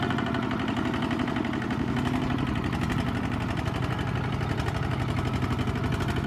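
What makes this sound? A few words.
tractor engine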